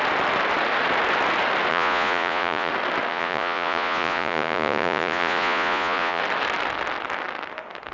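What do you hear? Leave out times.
Fireworks display: a few scattered bangs.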